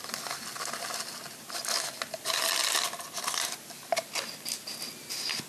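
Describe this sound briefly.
A candy tube's wrapper being torn open and crinkled by hand: scattered crinkles.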